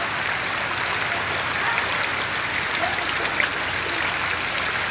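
Heavy rain pouring steadily onto a flooded, muddy yard: a dense, even hiss of drops striking standing water.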